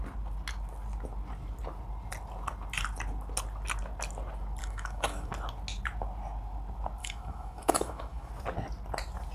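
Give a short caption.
Close-up eating sounds of people eating pounded yam and okra soup with their hands: chewing and biting, with many scattered short wet clicks and smacks. A steady low hum runs underneath.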